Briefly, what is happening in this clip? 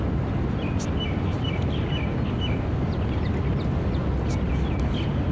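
Steady low outdoor background rumble, with small birds chirping.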